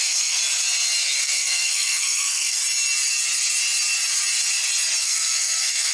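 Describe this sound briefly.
Electric angle grinder grinding down the excess weld penetration on the back of a thick steel butt-weld test plate: a loud, steady grinding hiss.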